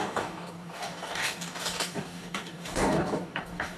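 Scattered clicks and knocks of kitchen items being handled and set down on a counter, with one louder knock about three seconds in, over a steady low hum.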